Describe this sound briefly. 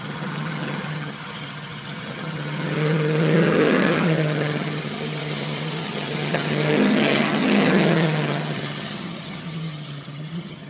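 Toyota Land Cruiser 40-series engine revving up and dropping back again and again while manoeuvring at low speed.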